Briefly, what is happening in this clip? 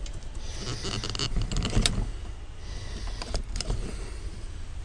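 Handling noise from a camera mount being adjusted: irregular knocks, clicks and rubbing.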